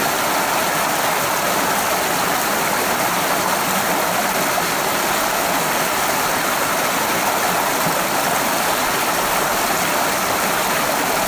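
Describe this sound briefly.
A rocky creek running steadily over stones: an even, unbroken rush of flowing water.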